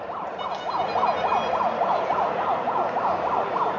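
A siren on a fast yelp, its pitch sweeping up and down more than three times a second.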